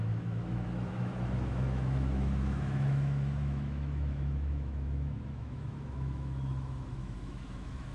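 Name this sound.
vehicle engine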